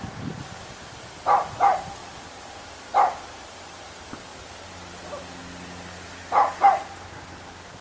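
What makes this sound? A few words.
dog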